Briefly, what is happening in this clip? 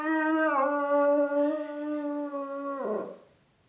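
Dog howling.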